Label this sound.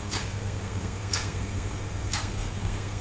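ticking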